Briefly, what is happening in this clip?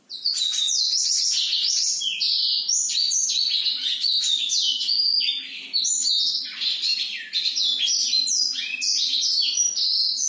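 A caged blackthroat (black-throated canary) sings one long, unbroken run of quick, high twittering notes with only brief dips.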